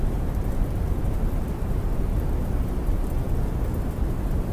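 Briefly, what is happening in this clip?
Steady, dense noise heaviest in a deep rumble, with no tune, voice or rhythm: an ambient masking track of the rain-and-thunder kind laid under subliminal audio.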